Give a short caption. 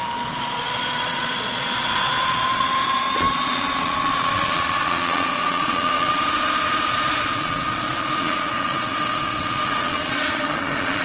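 Large scale model EH101 helicopter with electric drive spooling up: a steady whine rising slowly in pitch and getting louder as the rotors speed up.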